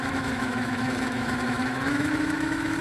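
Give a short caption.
Eachine Wizard X220 quadcopter's four brushless motors and propellers whining in flight, heard close from the onboard camera, with a steady hiss alongside. The pitch rises and falls with the throttle.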